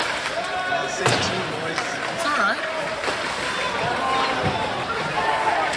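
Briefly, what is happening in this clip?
Ice hockey rink during live play: voices calling out over crowd noise, broken by sharp knocks of puck and sticks against the boards and glass.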